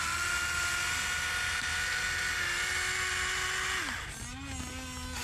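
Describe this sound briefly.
Radio-controlled toy excavator's small electric motors whining as the boom, arm and bucket move, starting and stopping many times, the pitch rising and falling with each movement.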